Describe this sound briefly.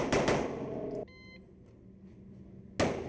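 Smith & Wesson Performance Center ported M&P 9 pistol firing 9mm rounds in about eight quick strings of several shots each.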